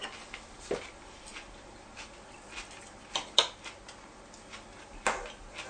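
Knife and fork clinking and scraping on ceramic plates while cutting a tuna steak: a few sharp clinks, the loudest about three and a half seconds in.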